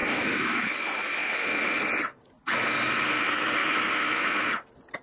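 KitchenAid 3.5-cup electric food chopper running, chopping a dry mix of panko crumbs, dried mango and macadamia nuts. It is pulsed: the motor stops a little over two seconds in, starts again a moment later, and cuts off near the end.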